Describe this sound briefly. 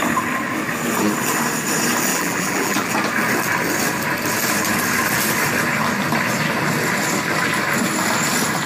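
DIY robot lawn mower driving over grass: a faint, even rustling noise dotted with small ticks and crackles.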